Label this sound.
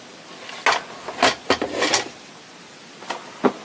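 handling noise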